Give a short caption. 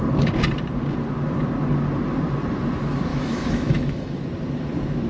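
Car driving along a road: a steady drone of engine and tyre noise.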